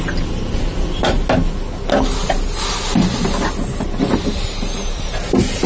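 Plastic water tank and float flap of a SANG PD12-DAR dehumidifier being handled: about six sharp plastic clicks and knocks spread over a few seconds, with a short rustle in the middle.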